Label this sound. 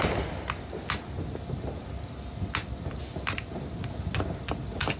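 metal tools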